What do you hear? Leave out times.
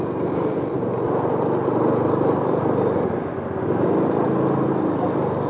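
Motorcycle engine running steadily at low riding speed, heard from the rider's seat, its note shifting a little with the throttle.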